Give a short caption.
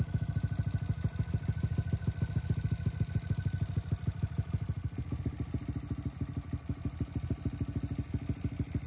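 2022 Honda Grom SP's single-cylinder four-stroke engine idling steadily through a Yoshimura RS-9T full-titanium dual exhaust: a fast, even train of exhaust pulses with no revving.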